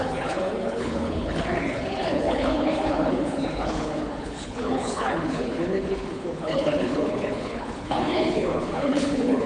Westminster Abbey Cloisters - 2017-06-22 Westminster Abbey Cloisters 2
This was recorded in the corridor leading to The College Garden. A liitle more noise due to it being an enclosed stone corridor. Zoom H2n.